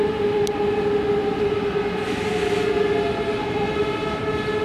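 ICE T electric multiple unit's traction motors and converters whining as the train slows into the station, a steady multi-note whine with one tone slowly falling in pitch. A single click comes early, and a short hiss is heard about two seconds in.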